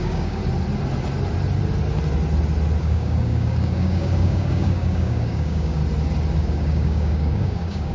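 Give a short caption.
Cabin noise of a Zhong Tong articulated bus with a Doosan GL11K CNG engine and Allison automatic gearbox under way.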